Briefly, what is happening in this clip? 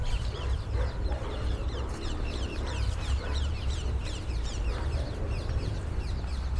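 Outdoor park ambience.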